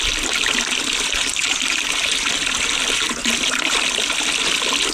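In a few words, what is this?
water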